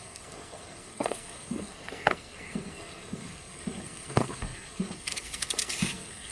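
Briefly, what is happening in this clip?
A knife cutting crisp apples held in the hand, heard as scattered sharp cuts and light knocks.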